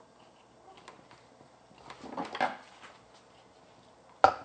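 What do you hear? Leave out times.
Kitchen handling noise as bamboo skewers are worked through a whole duck in a stainless-steel bowl. There are faint clicks and rustles.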